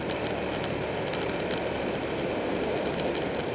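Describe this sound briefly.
Wind rushing over a camera on a moving motorcycle, with the Buell 1125R's V-twin engine running underneath.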